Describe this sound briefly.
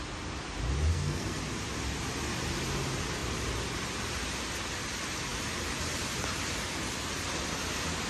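Steady hiss of rain and car tyres on a wet city street, with low rumbles of passing traffic.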